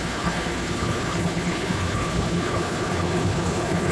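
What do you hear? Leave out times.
Atlanta airport Plane Train people mover running through a tunnel, heard from inside the car: a steady rumble with a constant high electric whine.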